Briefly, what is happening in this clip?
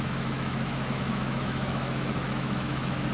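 Steady hiss of heavy rain and wind from a landfalling hurricane, with a steady low hum running underneath.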